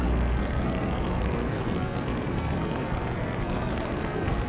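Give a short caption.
Audio carried on an FPV quadcopter's analog video link in flight: a loud, steady rushing hiss.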